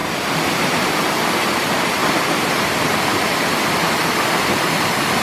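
Russell Falls, a waterfall, pouring steadily over rock ledges: an even, continuous rush of falling water that starts abruptly a moment in.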